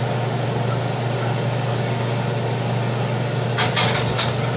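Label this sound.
frying pan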